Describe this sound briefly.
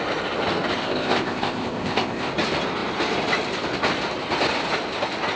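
Freight cars rolling past at close range: a steady rumble and clatter of steel wheels on rail, with repeated clicking as the wheels cross rail joints.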